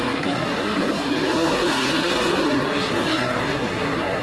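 Race trucks' engines running at racing speed, a steady engine drone made of several pitches layered over each other, swelling a little about two seconds in.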